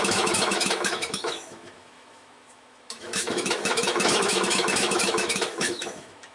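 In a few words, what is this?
engine starter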